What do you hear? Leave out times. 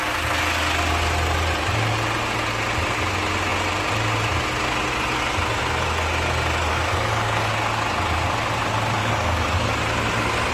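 Chevrolet Captiva's common-rail turbodiesel engine idling steadily, with the hood open, after its turbo intake and fuel system were cleaned to cure a turbo 'snoring' noise.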